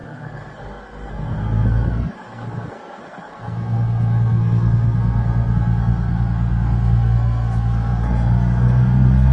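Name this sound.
diesel train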